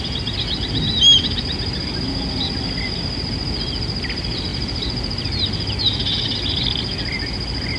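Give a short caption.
Bush ambience.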